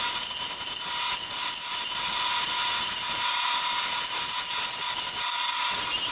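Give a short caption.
Bandsaw running with a steady whine, its blade cutting through a red elm blank for a hand-plane tote.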